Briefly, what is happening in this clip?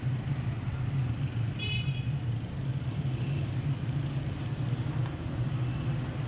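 Motorcycles and cars of a slow procession passing, their engines running in a steady low rumble.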